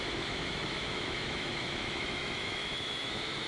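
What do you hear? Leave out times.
Swann QuadForce quadcopter's four electric motors and propellers whining steadily, picked up close by the drone's own camera microphone, the pitch wavering slightly as it climbs and holds its hover.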